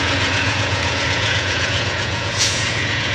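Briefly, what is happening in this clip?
VIA Rail diesel locomotive and train running away into the distance, its steady engine hum and rail noise fading.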